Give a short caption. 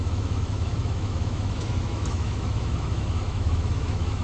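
1998 GMC Jimmy's 4.3-litre V6 engine idling steadily, a low even rumble.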